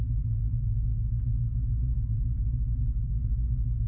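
1983 Dodge Ramcharger's engine idling, a steady low rumble heard from inside the cab.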